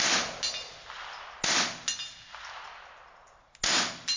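Three rifle shots, the first right at the start, the next about a second and a half later and the last about four seconds in, each echoing briefly under the roof of a covered firing line.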